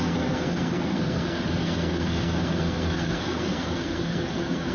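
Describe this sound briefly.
Kubota DC105X combine harvester running steadily under load while harvesting rice: an even diesel engine hum over the clatter of the threshing machinery.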